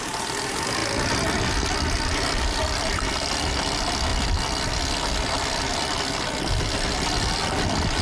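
Stark Varg 80 hp electric dirt bike being ridden over bumpy grass, heard from the rider: steady wind buffeting on the microphone over the bike's running noise.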